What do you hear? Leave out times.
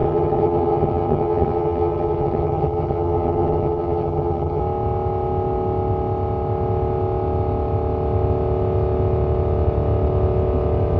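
Airbus A350's Rolls-Royce Trent XWB turbofan heard from inside the cabin during climb-out after takeoff: a steady engine drone with a few held humming tones over a low rumble.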